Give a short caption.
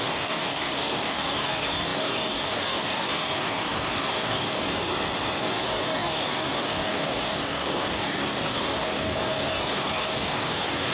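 Bosch Aquatak 125 electric pressure washer running steadily, its pump humming under the hiss of the water jet spraying onto a motorcycle.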